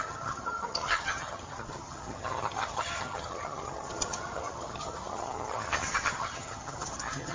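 A large flock of Rhode Island Red and black hens clucking and calling at once, many voices overlapping.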